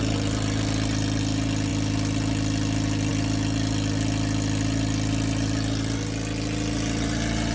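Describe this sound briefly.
2004 Yamaha R6's 600cc inline-four cold-started with the muffler removed, running straight out of the stock header.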